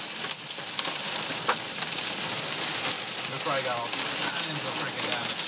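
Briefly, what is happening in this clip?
Hail coming down hard in a dense, steady patter of many small impacts, with a sizzling hiss underneath.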